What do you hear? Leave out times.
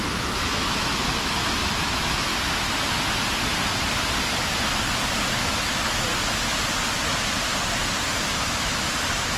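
Waterfall rushing steadily, a continuous dense roar of falling water.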